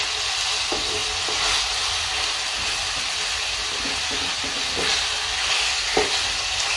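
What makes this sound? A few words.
frying pan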